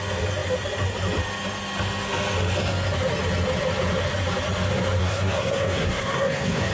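ToyBox 3D printer running a print: its motors whir steadily as the print head moves over the bed laying down filament. A short click sounds just after the start.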